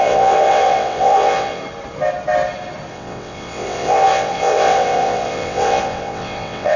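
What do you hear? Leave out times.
Narrow-gauge Baldwin steam locomotive sounding its chime whistle in several short blasts.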